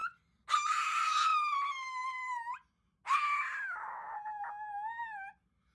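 Small short-haired dog howling: long, high-pitched, wavering howls of about two seconds each, with short pauses between. One howl ends just after the start, two full howls follow, and another begins at the very end.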